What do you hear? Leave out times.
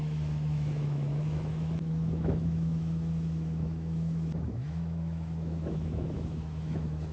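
Jet ski engine running at a steady pitch under way, with wind noise on the microphone and several brief splashes of water.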